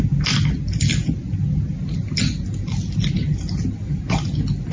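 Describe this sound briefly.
Close mouth sounds of someone eating sticky sweet potato.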